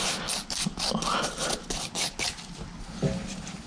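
Gloved hands handling and rubbing a cleaned steel rocker arm: faint scratching and rustling with a few light clicks and knocks of metal parts.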